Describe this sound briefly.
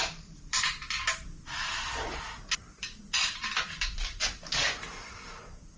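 Irregular clicks and short metallic rattles from a bare Triumph 1.5 engine being turned over by hand to recheck the cam timing.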